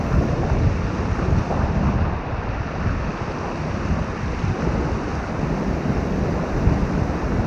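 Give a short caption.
Rapids of a rocky mountain river rushing steadily, with wind rumbling on the microphone.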